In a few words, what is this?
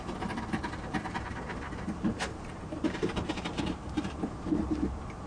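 knife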